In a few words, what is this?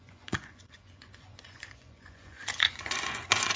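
foil wrapper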